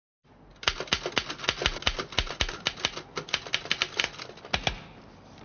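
Manual office typewriter being typed on fast, with rapid keystrokes several times a second. The typing starts about a second in and stops about five seconds in.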